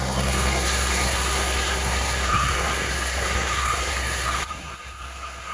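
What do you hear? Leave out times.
Bus kneeling-system warning alarm beeping over and over, the beeps coming quicker in the later part, over the idling 5.9 Cummins diesel of a 2004 Blue Bird transit bus.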